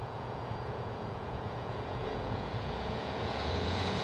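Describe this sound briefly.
Diesel multiple-unit passenger train approaching and passing.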